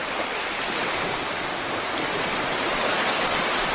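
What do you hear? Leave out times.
Coconut milk simmering in a frying pan with fish and vegetables.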